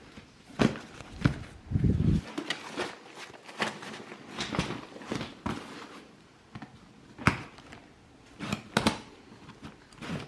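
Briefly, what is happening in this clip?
A backpack's fabric and fittings being handled: fabric rustling and many short clicks and knocks from straps and hardware.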